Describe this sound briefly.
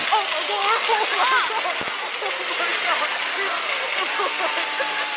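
Large Tesla coil firing.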